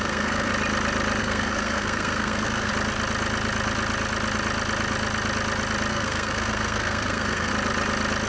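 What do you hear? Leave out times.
David Brown tractor engine running at a steady speed close by, driving the trailer crane's hydraulics as it lifts a large tamarack log.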